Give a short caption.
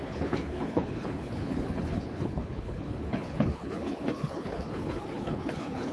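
Passenger car of the White Pass & Yukon Route narrow-gauge railway rolling along the track: a steady rumble of wheels on rail, with irregular clicks and knocks as the wheels pass over joints.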